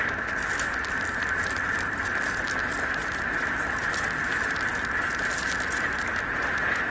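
Puppy suckling at its mother dog's teat: many small, irregular wet clicks and smacks over a steady high-pitched hiss.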